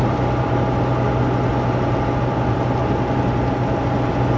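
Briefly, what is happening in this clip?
Semi-truck engine and road noise heard from inside the cab while cruising on the highway: a steady low drone with a constant higher hum over it.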